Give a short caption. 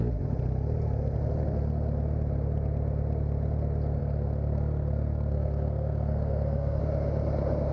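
Motorcycle engine and exhaust under way at road speed, the note rising and falling with the throttle.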